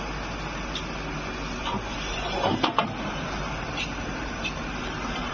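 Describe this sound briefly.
Steady factory machinery hum.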